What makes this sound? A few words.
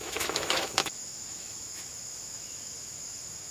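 rooster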